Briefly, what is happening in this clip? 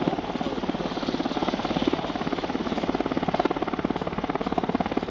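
NH90 NFH naval helicopter's main and tail rotors and twin turboshaft engines running, a steady continuous drone that holds the same level and pitch throughout.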